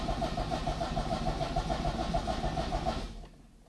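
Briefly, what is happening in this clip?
The starter of a Trabant's rebuilt air-cooled two-cylinder two-stroke engine cranking it over in two long spells.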